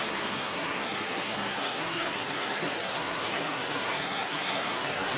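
A small waterfall spilling down a rock face onto rock slabs: a steady rush of falling water.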